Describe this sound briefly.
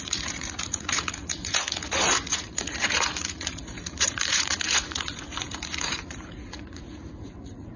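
Plastic wrapper of a Magic.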